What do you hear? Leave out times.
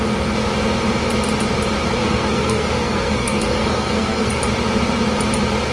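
Steady hum and hiss of a computer's cooling fan.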